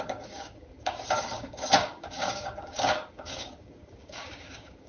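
A new nut being fitted onto the flush valve at the bottom of a porcelain toilet tank: a run of short scrapes and light knocks of parts rubbing against the porcelain, loudest about two and three seconds in.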